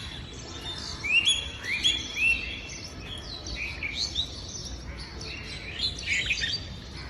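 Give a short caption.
Small birds chirping in clusters of short falling notes, over a faint steady background.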